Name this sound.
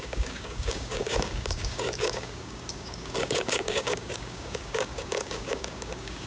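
handling noise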